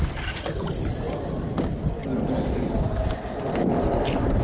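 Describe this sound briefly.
Water swirling and lapping against a kayak's hull in a running current, with wind buffeting the microphone.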